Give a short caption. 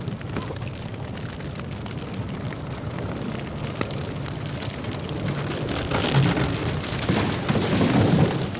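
A low hum with scattered crackles.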